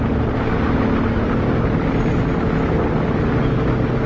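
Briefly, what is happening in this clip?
Steady background noise with a constant low hum, unchanging throughout.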